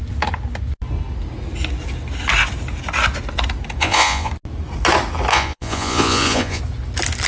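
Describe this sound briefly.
Plastic packaging being handled: irregular crinkles, rustles and sharp taps as a boxed set of false eyelashes and a holographic plastic mailer bag are handled, over a low steady hum.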